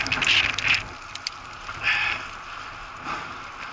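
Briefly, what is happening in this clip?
Mountain bike riding down a muddy dirt and grass track: tyre noise on the dirt with rattling and clattering from the bike over bumps, coming in loud bursts.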